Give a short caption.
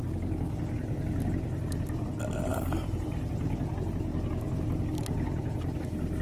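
A boat's engine running steadily at constant speed, a continuous low hum.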